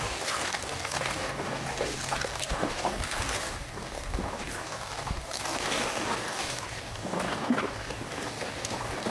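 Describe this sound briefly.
Running water.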